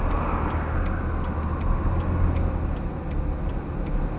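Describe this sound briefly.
Car interior: engine and road rumble build as the car pulls away from a stop.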